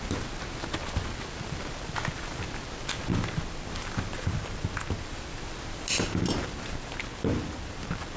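Irregular knocks and clicks of tools and hard candy on a work surface, with a short rattling clatter about five and a half seconds in and a sharp knock about a second and a half after it.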